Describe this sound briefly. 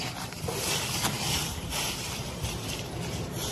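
A steady rumbling noise, with a few short crackles and rustles of plastic-wrapped fish trays and crushed ice being handled.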